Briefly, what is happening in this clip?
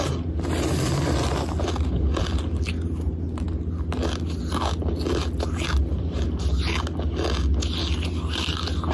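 Close-miked chewing of hard charcoal: dense, irregular crunches and sharp cracks as pieces are bitten and ground between the teeth, over a steady low hum.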